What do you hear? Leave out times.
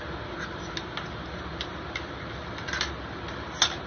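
Scattered small plastic clicks and taps from handling the frame and strap clips of LED headband magnifier glasses.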